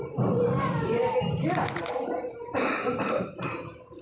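Indistinct voices of people talking, over a faint steady hum.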